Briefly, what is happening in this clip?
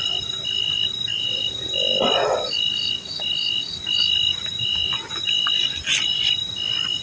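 Night insects calling.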